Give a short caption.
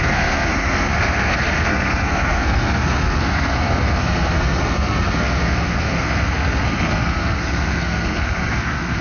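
Swaraj 8100 combine harvester running while harvesting: a steady drone of engine and threshing machinery.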